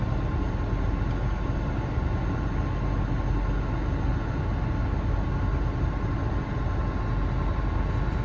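Steady low rumble of a car's engine idling, heard inside the cabin, with a faint steady hum over it. A short low tone sounds right at the end.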